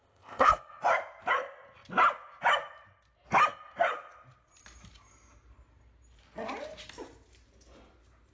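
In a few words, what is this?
dog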